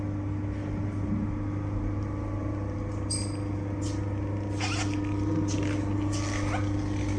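A steady low electrical hum, with a single sharp click about three seconds in and some rustling handling noises in the last few seconds.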